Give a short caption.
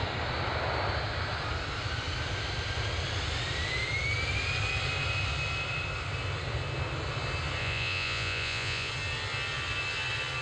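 Jet airliner engines running with a steady roar and whine.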